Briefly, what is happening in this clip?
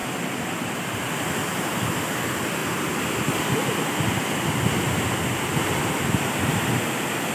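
Waterfall cascading over granite rock into a pool: a steady rush of falling water.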